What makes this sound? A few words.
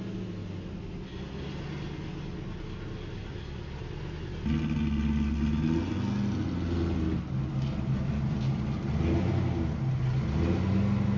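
car engine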